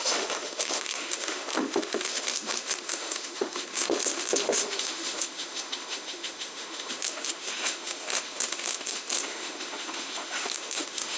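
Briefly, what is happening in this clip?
Guinea pigs chewing and crunching pieces of yellow bell pepper close to the microphone: a dense, irregular run of small crunches and nibbling clicks.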